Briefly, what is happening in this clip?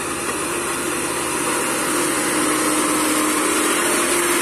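HAMM HD 90 tandem road roller's diesel engine running steadily as the roller drives over fresh asphalt.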